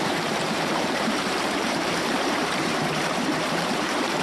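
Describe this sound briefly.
Shallow stream rushing and splashing over rocks and a small drop, a steady, unbroken water sound.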